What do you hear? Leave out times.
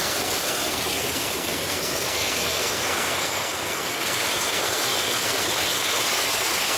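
Floodwater churned up by a car driving through a flooded street: a steady rush and swish of water washing along the side of the car.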